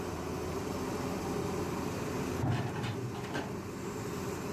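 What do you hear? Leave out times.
Excavator's diesel engine running steadily, with three heavy knocks.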